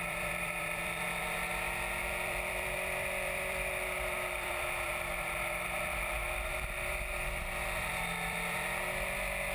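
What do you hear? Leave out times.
Sport motorcycle being ridden through curves, its engine running at steady speed with the pitch rising and falling gently as the throttle is worked. Heavy wind rush on the microphone and tyre noise run under it.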